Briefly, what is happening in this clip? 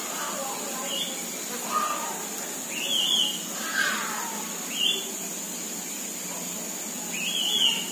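Small birds chirping.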